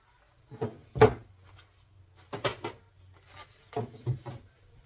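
Knocks and clunks of hard objects being handled and set down, in three quick bursts of two or three hits each; the loudest thump comes about a second in.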